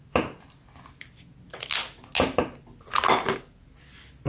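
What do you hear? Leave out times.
Cooked snow crab legs being cracked and snapped apart by hand.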